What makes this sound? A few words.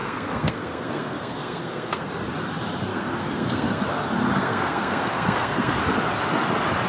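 waterfall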